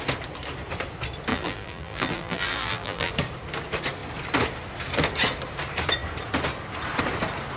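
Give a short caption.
Loaded iron ore hopper wagons on a 762 mm narrow gauge railway rolling slowly past, with a steady low rumble and their steel wheels clicking and clanking over the rail joints.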